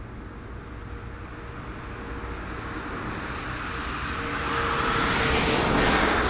佳冬門市, Jiadong Township, Pingtung County - Late night shop
Night outside the convenience store, Late night street, Traffic sound, Bird cry, Truck unloading
Binaural recordings, Sony PCM D100+ Soundman OKM II
Pingtung County, Taiwan